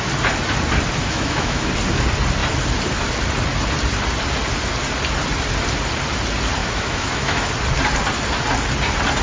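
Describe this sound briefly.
Steady heavy rain falling on open water, a dense even patter of drops.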